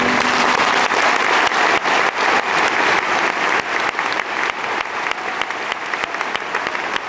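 Theatre audience applauding, swelling to a dense, loud peak about a second in and then thinning toward more separate claps. The orchestra's last held chord dies away under the first moment of the applause.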